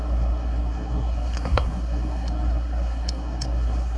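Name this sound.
metal parts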